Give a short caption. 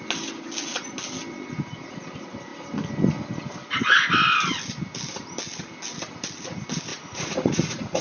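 Stick (arc) welder crackling in two spells as electrodes are burned on steel tubing, with a pause between them. In the pause a chicken gives one short falling call.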